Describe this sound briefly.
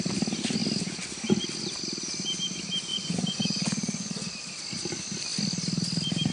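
A pair of leopards growling during courtship and mating. Short low growls come in repeated bouts.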